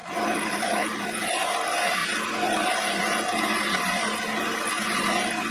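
Quorn tool and cutter grinder's motor and cup wheel switched on about a third of half a second in, coming up to speed and running with a steady hum.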